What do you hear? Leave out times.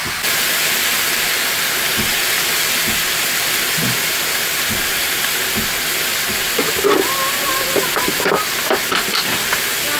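Food sizzling in hot oil in a cooking pan while being stirred, with irregular clicks and scrapes of a spoon against the pan.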